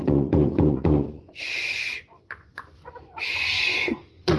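Chickens in a yard: a quick run of sharp taps, about four a second, stops about a second in, then two short harsh squawks from the hens.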